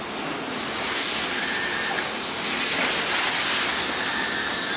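Engine-plant factory-floor noise: a steady hiss of air over machinery, which gets louder about a second in. A faint high tone runs through it.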